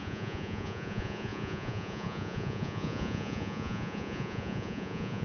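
Street traffic of many small motorbikes and scooters passing continuously, a steady mass of engine hum.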